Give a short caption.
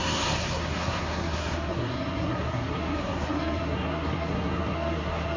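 Tractor-mounted backhoe working: the tractor's diesel engine running hard under load with a steady whine from the hydraulics as the boom and bucket are worked by the control levers.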